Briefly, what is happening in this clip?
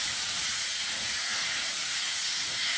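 Steam locomotive No. 3265 moving slowly with steam blasting from its open cylinder drain cocks, a steady loud hiss.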